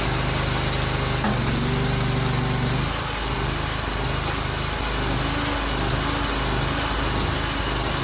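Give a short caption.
Homemade tracked mini excavator's engine running and driving its hydraulic pump while the boom and bucket are worked.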